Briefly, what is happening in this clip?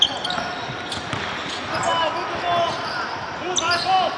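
Live game sound of an indoor basketball game: a ball bouncing on a hardwood court with repeated sharp thuds, under players' scattered shouts and chatter, echoing in a large gym hall.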